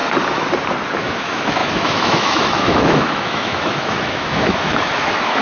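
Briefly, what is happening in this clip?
A van driving over a railway level crossing.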